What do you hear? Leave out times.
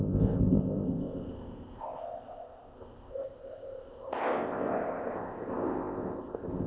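Rolling thunder.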